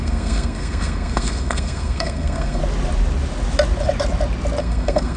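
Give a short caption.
A kitten and an adult cat eating raw minced meat from foam trays.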